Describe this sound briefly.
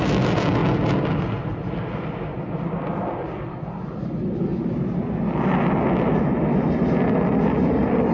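Twin-engine F-15 Eagle fighter jet passing low overhead.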